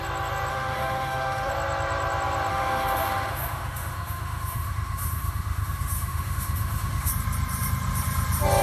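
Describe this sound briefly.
Approaching diesel freight locomotive sounding its chord air horn in a series of blasts: long ones, two short ones, another long one.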